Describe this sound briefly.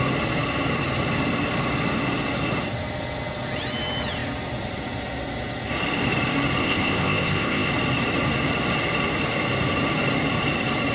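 Shopmaster Mill Turn CNC lathe turning a 1-inch aluminium rod dry, with no lubricant.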